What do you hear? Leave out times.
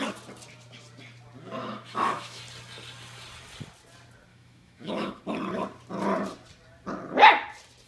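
Norwich terrier puppy barking and growling in short bursts, about ten in all, in several quick groups.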